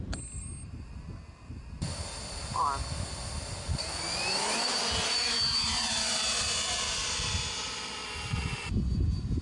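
Multirotor drone's electric motors and propellers buzzing as it flies close past, growing louder to a peak about halfway through, then falling in pitch as it moves away.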